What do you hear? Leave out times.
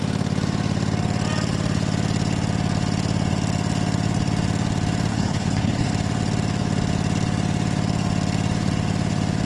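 Small gasoline engine of an aircraft tug running steadily at idle.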